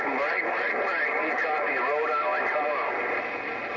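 A weak, garbled voice of a long-distance station coming through a President HR2510 transceiver's speaker on 27.085 MHz. It is buried in static, with steady whistling tones over it.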